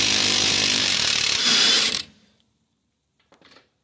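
Cordless impact wrench hammering on a 15 mm nut through a long socket extension, a steady buzzing rattle that stops about two seconds in.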